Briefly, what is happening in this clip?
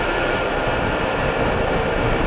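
Loud, dense rumbling noise with a shrill, screeching layer of high tones over it.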